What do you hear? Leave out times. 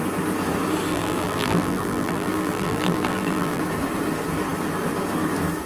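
Bench drill press running steadily, a Forstner bit boring a hole through a block of grenadilla wood.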